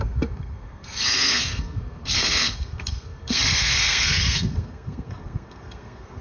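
Cordless drill boring the last bolt hole through the truck's dash storage tray in three short runs, the last about a second long, with low handling bumps and rumble between and after.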